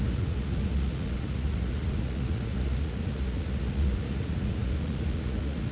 Hyundai Kona electric car - interior - car turning off - silence
vehicle, hyundai, electric, car, automobile, motor, transport, auto, ev, kona, transportation, engine